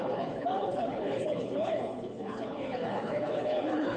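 Lively chatter of a group of people, mostly women, many voices talking over one another at once so that no single speaker stands out.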